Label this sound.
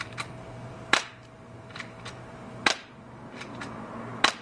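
BB gun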